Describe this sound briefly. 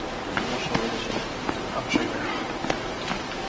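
Footsteps on a hardwood gym floor, a scatter of irregular light knocks.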